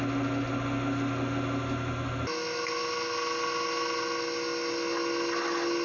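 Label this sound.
milling machine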